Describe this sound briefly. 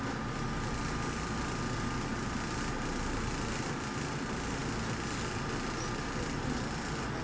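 Running sound inside a Seoul Metro 4000-series train car fitted with a Mitsubishi GTO VVVF inverter. Steady wheel and rail noise.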